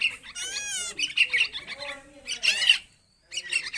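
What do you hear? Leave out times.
Several caged songbirds chirping and calling in rapid, warbling notes that overlap one another.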